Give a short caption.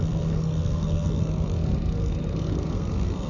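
Boat engine running steadily at idle, a low even hum under a wash of wind and water noise.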